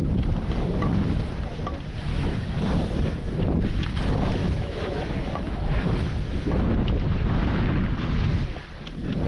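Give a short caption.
Wind rushing over the microphone of a skier's camera and skis hissing through snow during a descent.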